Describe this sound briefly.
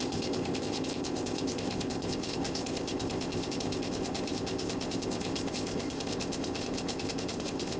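Diesel locomotive engine idling at close range, a steady mechanical running sound with a rapid, even ticking beat.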